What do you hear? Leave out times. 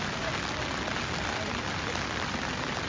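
Steady outdoor background noise, an even hiss with no distinct event.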